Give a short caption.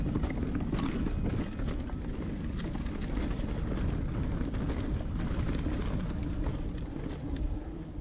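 Santa Cruz Nomad mountain bike descending a rocky dirt trail, heard through an action camera's microphone: wind buffeting the mic and tyres rumbling over dirt and rock, with frequent knocks and rattles from the bike as it hits rocks.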